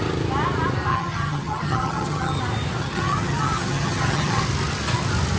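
Motorbike engines running at low speed, a steady low rumble, with people's voices talking throughout.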